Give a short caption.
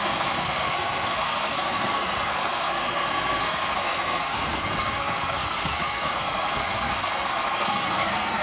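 Rear-mounted diesel engine of a VDL Futura 129-370 coach idling steadily, with a steady whine over the running.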